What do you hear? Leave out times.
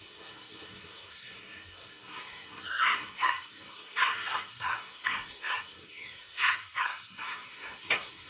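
Animal calls.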